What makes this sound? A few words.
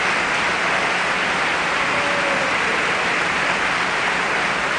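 applause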